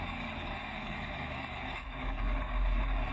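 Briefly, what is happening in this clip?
Race car engine running hard during a race, heard from inside the cockpit.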